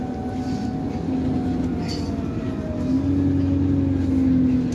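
Alexander Dennis Enviro 400 double-decker bus running along, heard from inside the passenger saloon: steady engine and drivetrain hum with a thin whine that slowly falls in pitch. About three seconds in the engine note grows louder for a couple of seconds, then drops back near the end.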